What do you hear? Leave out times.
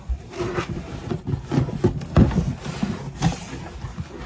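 Packaging being handled and opened by hand: irregular rubbing, scraping and tearing, with a few sharp clicks or knocks.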